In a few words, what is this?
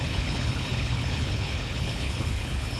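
train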